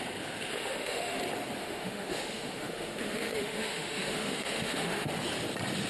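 Ice hockey sounds on an indoor rink: skate blades scraping the ice, with several sharp clacks of sticks and puck in the second half as players crowd the net.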